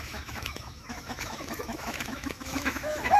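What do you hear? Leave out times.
Free-range native country chickens clucking and calling, hens and roosters together.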